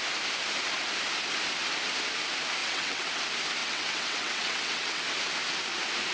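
Harvalem waterfall in full monsoon flow, a heavy torrent of water crashing onto rock in a loud, steady rush that does not let up.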